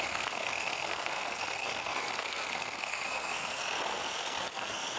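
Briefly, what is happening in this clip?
Electric motor and gear whine of a vintage Marui Samurai RC car, picked up by a camera mounted on the car, its pitch slowly rising and falling with speed over a constant rushing rattle.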